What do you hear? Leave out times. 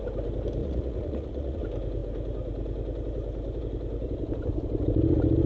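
Honda NC700 parallel-twin engine running as the motorcycle rides a gravel track, with some light clatter.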